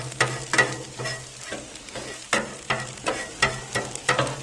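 Metal bench scraper chopping fried egg against the steel top of a Blackstone griddle: sharp clacks and scrapes, two or three a second and unevenly spaced. Under them run food sizzling and a low steady hum.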